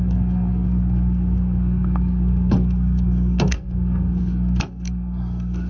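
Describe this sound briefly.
Diesel engine of a Thermo King TriPac APU running steadily.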